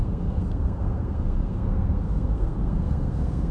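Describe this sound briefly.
Car in motion heard from inside the cabin: a steady low rumble of engine and road noise.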